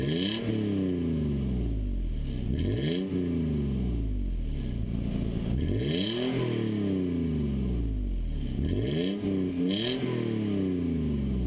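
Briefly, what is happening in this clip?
Pickup truck engine heard through a newly installed MBRP aftermarket exhaust.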